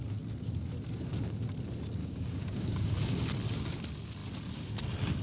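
Steady low rumble of a car driving, heard from inside the cabin, with a few short sharp clicks or rattles in the second half.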